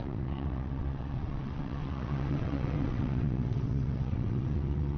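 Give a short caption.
Steady low rumble of an idling semi-truck diesel engine.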